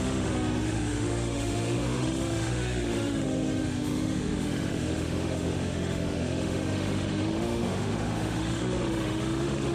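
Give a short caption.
Dirt bike engine running on a muddy trail under ever-changing throttle.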